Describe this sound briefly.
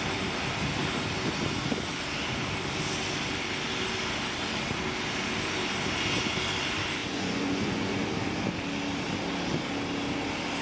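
Leonardo AW139 helicopter running on the ground, its twin turboshaft engines and spinning main rotor giving a steady high whine over a fast rotor beat.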